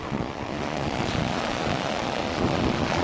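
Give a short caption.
Ocean surf breaking and washing up the beach, with wind buffeting the microphone.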